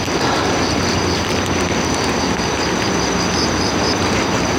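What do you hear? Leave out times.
Insects trilling steadily on one high note over the soft even hiss of light rain falling on the leaves, with a few faint footsteps on the forest floor.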